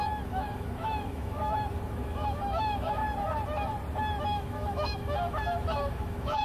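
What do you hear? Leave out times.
A flock of geese flying over, honking many times.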